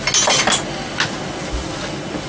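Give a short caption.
Light metal clinks and taps of small hand tools being handled and set down on a workbench.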